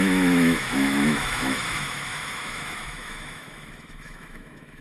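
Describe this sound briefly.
Enduro motorcycle engine revving and easing off as it is ridden hard, heard from the rider's helmet.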